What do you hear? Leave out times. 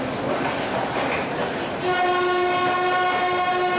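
Metre-gauge passenger coaches rolling past, their wheels clicking over the rail joints.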